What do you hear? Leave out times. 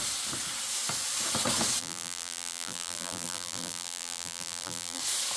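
Broccoli and carrot slices sizzling in a hot frying pan while a wooden spatula stirs and tosses them. The spatula scrapes and knocks against the pan.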